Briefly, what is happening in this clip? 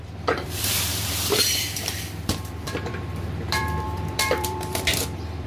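An aluminium pressure cooker and other metal pots being handled.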